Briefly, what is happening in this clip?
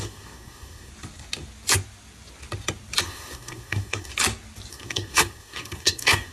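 Clear blue slime being squeezed and pulled by hand out of a plastic cup: irregular sharp sticky clicks.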